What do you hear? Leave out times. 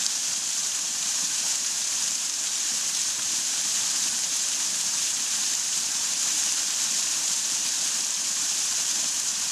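Snowmelt waterfall pouring down a rock face and splashing onto the stones below, a steady hissing splash.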